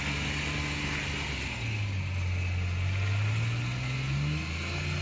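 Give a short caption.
Mini pickup truck's small engine revving up and down several times while it drives through deep mud.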